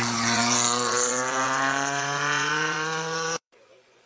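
Rally car engine running hard at steady high revs, its pitch rising slowly as the car drives through the gravel corner. The sound cuts off abruptly about three and a half seconds in.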